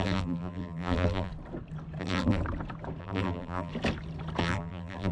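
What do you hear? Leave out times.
Kayak on open water.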